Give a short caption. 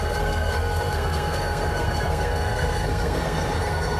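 EMD GP40-type diesel locomotives passing slowly at a grade crossing, their engines giving a deep, steady throb.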